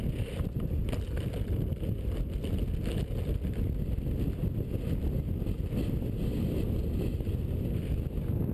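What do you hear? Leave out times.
Wind rushing over a helmet-mounted camera's microphone together with the rumble of mountainboard wheels rolling over grass and dirt at speed. A few knocks come as the board rolls off the wooden start ramp.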